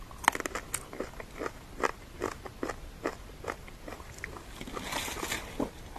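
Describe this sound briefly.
A person biting into and chewing a small tomato-like wild fruit.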